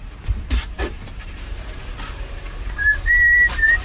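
A person whistling a short tune of clear, stepping notes, starting about three seconds in. Before it come a few light knocks as a long piece of lumber is slid into the back of a minivan.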